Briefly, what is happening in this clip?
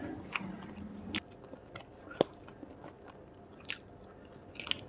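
Close-miked chewing and biting into spiced chicken drumsticks, with many sharp, wet mouth clicks.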